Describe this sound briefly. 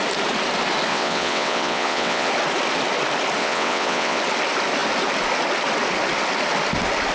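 River water flowing over rocks: a steady, even rush that does not change.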